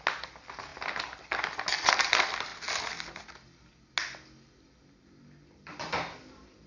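Plastic Cheetos snack bag crinkling as it is handled, a crackling run of rustles for about four seconds, then a sharp tick and one more short crinkle as the bag is laid down on the plate.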